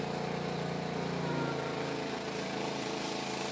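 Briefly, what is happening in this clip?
Vintage garden tractor engine running steadily under load while driving a Sweepster C-48 power broom sweeping snow, the rotating broom adding a steady rushing hiss. The engine note shifts a couple of times as the load changes.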